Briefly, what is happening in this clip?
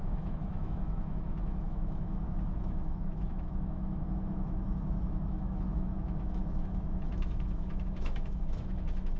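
Solaris Urbino 12 city bus driving, a steady low drone with clicks and rattles scattered throughout.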